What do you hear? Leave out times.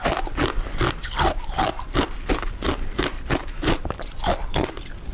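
Frozen passion fruit ice being bitten and chewed, close to the microphone.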